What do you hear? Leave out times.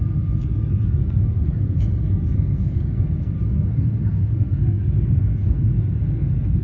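Airliner cabin noise on a low approach: a steady, loud low rumble of the jet engines and airflow.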